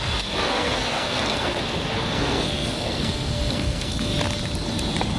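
Engine running steadily under load with a high whine, hauling on a cable and pulley block that tips a broken tree stump out of the ground.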